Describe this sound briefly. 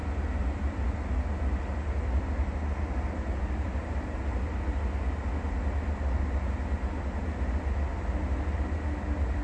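Pot of sinigang broth with greens at a steady boil on a gas burner: a continuous low rumble and bubbling with no change.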